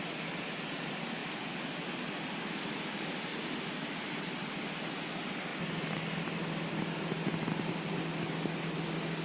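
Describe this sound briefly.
Waterfall plunging into a rock pool, a steady loud rush of water.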